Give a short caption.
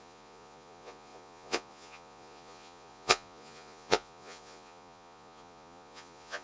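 Plastic alarm box housing parts being handled: scattered clicks and knocks of hard plastic covers and a lens being picked up, turned and set down.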